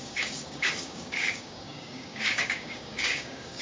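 Pepper mill grinding black pepper in short gritty bursts, one per twist, about half a dozen with a pause in the middle.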